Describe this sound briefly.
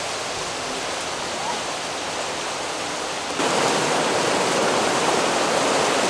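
Small river running over rocks.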